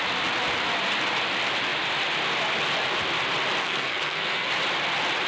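Heavy rain pouring down, a loud, steady hiss with no letup.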